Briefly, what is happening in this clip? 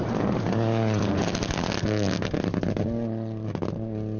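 Rally car engines at full throttle on a gravel stage: the engine pitch drops and climbs repeatedly through gear changes and lifts.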